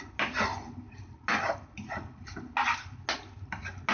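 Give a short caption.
Wooden spatula knocking and scraping against a frying pan in irregular strokes, stir-frying yacon and carrot kinpira to cook off the last of the liquid.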